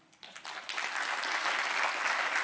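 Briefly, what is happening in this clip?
Audience applauding after a talk.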